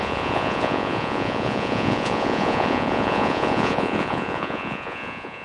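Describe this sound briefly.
Passenger coaches of a steam-hauled excursion train rolling past at close range, wheels clattering over the rail joints.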